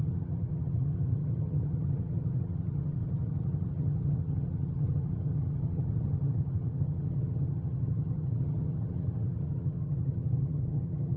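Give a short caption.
Semi truck's diesel engine droning steadily at highway cruising speed, heard inside the cab along with road noise.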